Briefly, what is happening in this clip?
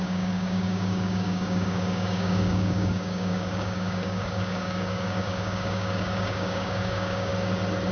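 Motorboat engine running steadily at cruising speed, a constant low hum, with wind and water rushing past the moving hull.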